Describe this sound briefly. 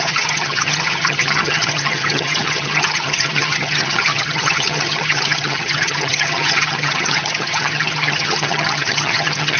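Steady trickling, running water with a faint low hum beneath it.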